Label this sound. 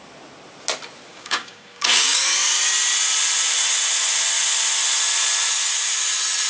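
miter saw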